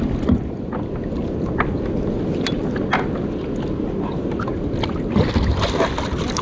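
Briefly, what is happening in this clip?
Fishing kayak being paddled: paddle blades splashing into the water and water rushing along the hull, with a few sharp clicks and knocks scattered through.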